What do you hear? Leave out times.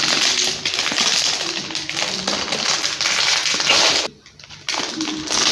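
Plastic snack packet crinkling and crackling as it is handled and squeezed, with the snacks inside crunching.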